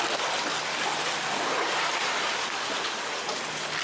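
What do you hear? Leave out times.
Outdoor waterfront ambience: small waves lapping and splashing.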